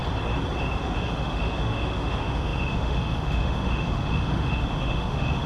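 An insect chirping steadily, a high, even chirp about three times a second, over a low, steady background hum.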